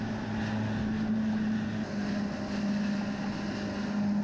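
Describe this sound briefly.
A small motorboat's engine running under way, a steady drone mixed with wind and rushing water.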